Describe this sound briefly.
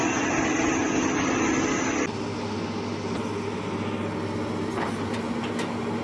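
Dump truck's diesel engine labouring as it climbs a dirt slope.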